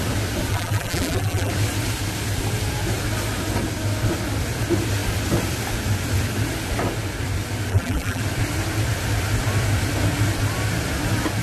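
Chicken pieces sizzling in hot oil in a small pot, a steady hiss, as they are stirred with a ladle, with a few light knocks of the ladle against the pot. A steady low hum runs underneath.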